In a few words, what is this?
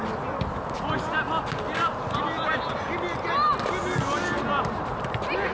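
football kick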